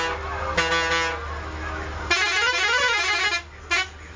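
A bus horn sounding several times: two short multi-tone blasts, then a longer warbling run of tones rising and falling in pitch, and a last short toot near the end. A steady low bus-engine drone runs underneath.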